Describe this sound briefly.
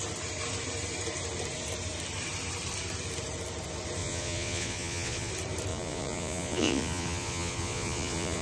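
Vacuum cleaner running steadily over carpet while sucking up a thick, clunky debris mix, with a few sudden rattles as pieces go up.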